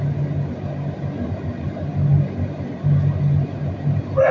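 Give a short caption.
Dogs barking now and then in a shelter kennel block.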